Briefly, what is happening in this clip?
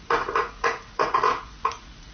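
Large metal tailoring scissors cutting fabric, a run of quick, irregular snips, each with a short crisp rasp, as the edge of a stitched piece is trimmed.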